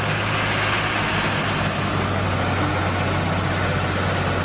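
Heavy six-wheel-drive fire truck's diesel engine running steadily with a constant low hum, under an even hiss.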